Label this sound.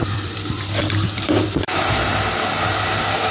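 frying food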